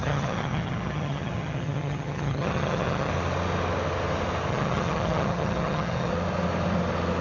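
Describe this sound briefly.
Kubota M6040SU tractor's diesel engine running steadily under load while its rear rotary tiller churns dry soil, with a steady drone and a rushing, gritty noise from the tiller. The sound shifts abruptly several times.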